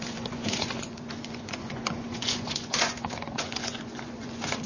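Foil Yu-Gi-Oh booster pack wrapper crinkling in irregular crackles as it is handled and torn open by hand.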